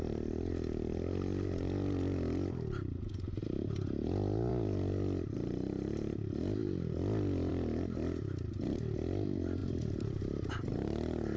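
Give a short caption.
Kawasaki pit bike's small four-stroke single-cylinder engine, ridden on a dirt track, revving up and easing off again and again as the rider goes round the turns.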